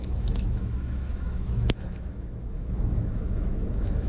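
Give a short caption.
Low, uneven rumble of wind buffeting the microphone during an open chairlift ride.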